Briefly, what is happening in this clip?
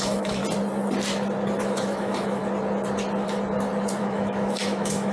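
Scattered light clicks and knocks.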